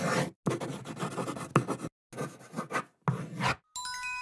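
Several short stretches of rustling, scraping noise, each cut off abruptly into dead silence, then a bright multi-tone chime about four seconds in that rings and fades over about a second.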